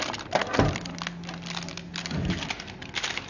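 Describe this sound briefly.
Crackling and crinkling of a plastic-wrapped ice cream being pulled out of a vending machine's dispensing door, with many quick sharp crackles.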